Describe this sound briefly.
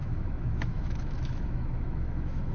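Steady low hum of a car cabin, its engine and ventilation running.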